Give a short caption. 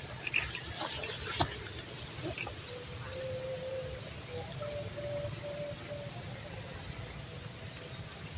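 Steady, high-pitched buzzing chorus of insects.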